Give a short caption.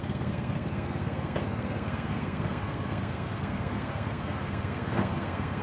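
Diesel engine of a Hitachi amphibious swamp excavator on pontoons running steadily while it digs in mud.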